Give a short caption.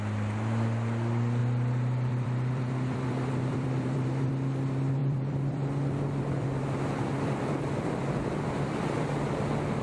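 Outboard motor of a small inflatable boat running under way.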